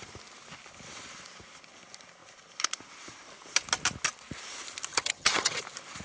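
Camp cooking gear being handled in the snow: faint rustling, then from about two and a half seconds in scattered sharp clicks and clinks, with a short scraping, crunching sound around five seconds in.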